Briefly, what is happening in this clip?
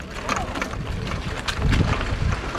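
Mountain bike descending a rough dirt trail, heard from a camera on the bike.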